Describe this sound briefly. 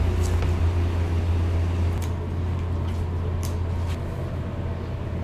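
Serrated bread knife sawing through a crusty loaf on a plastic cutting board, in many short rasping strokes, over a loud steady low hum.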